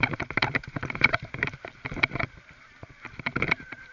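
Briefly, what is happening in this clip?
Mountain bike riding fast down a rough dirt and stone forest trail.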